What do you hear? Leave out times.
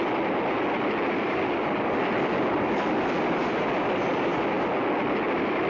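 Subway train rushing past.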